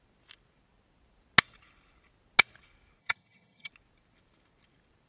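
Shotguns firing at driven partridges: three sharp reports about a second apart near the middle, with fainter shots just before and after.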